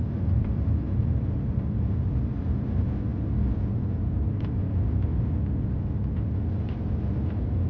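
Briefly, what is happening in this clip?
Steady low rumble of engine and airflow noise inside the cabin of a Boeing 787-8 airliner in flight at low altitude on approach, heard at a window seat, with a few faint clicks.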